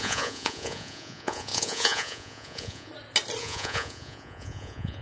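A slotted metal spoon scraping and clicking against a kadai as chunks of goat meat and tomato are stirred, at irregular strokes, over the light sizzle of the meat frying in oil.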